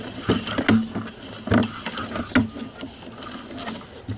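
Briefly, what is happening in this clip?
Sewer inspection camera's push cable being fed by hand into the sewer line.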